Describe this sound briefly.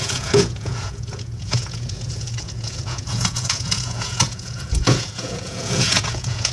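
Padded paper mailer envelope rustling and crinkling as it is handled, with a few sharp taps in between.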